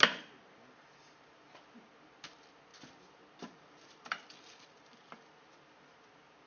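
A sharp knock just after the start, then a scattering of light clicks and taps: a potter handling his hand tools and clay scraps at the wheel.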